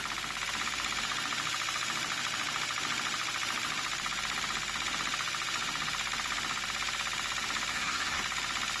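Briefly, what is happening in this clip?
Lego 4x4 piston vacuum engine running with a fast, steady clatter that sounds kinda like a diesel.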